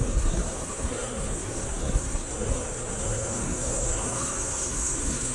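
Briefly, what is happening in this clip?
Steady, high-pitched insect drone that does not let up.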